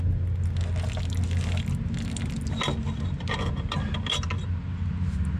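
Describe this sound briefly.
Milky, water-contaminated transmission oil trickling and dripping from the strainer opening of a John Deere 450B dozer's transmission as the cover plate is worked loose, with scattered metal clicks and scrapes of the wrench and plate. A steady low hum lies under it.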